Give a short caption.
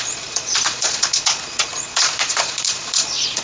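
Yellow-tailed black cockatoos feeding: irregular sharp clicks and cracks as their beaks crunch seed cones and snap twigs.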